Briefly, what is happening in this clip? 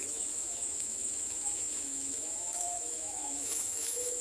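A steady, high-pitched insect drone, with faint, scattered low chirping calls.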